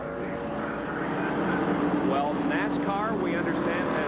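A pack of NASCAR stock cars racing past at full speed, their V8 engines a steady drone that grows a little louder about a second in.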